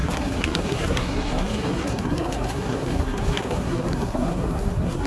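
Steady low rumble of wind buffeting the microphone on a moving e-bike, with the tyres rolling over a dirt and gravel path and a few faint ticks from small stones.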